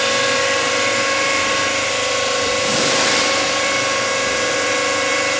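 Heavy machinery running steadily in a block-making plant, an even mechanical hum with a constant mid-pitched whine.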